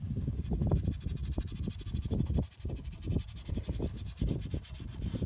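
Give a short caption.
Stiff bristle paintbrush scrubbing paint onto a painting panel: a dry rubbing scratch in irregular short strokes. Under it is a low, uneven rumble of wind on the microphone.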